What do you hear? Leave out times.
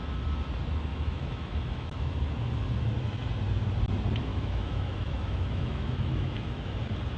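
Steady low rumble with a hiss over it: outdoor background noise, wind and distant traffic, picked up by a phone microphone.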